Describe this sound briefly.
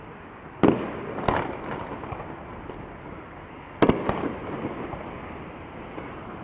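Aerial fireworks display.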